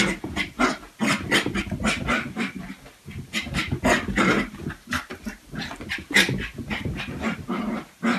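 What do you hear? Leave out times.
Cavapoo puppy (cavalier King Charles spaniel × toy poodle) panting in quick breaths and growling playfully during a bout of zoomies. The sounds come in rapid, uneven spurts with a few short breaks.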